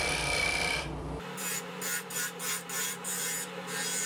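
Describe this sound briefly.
A lathe gouge cutting into a wooden turkey-call blank spinning on a wood lathe, over the hum of the running machine.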